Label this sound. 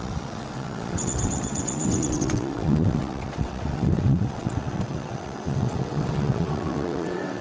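wind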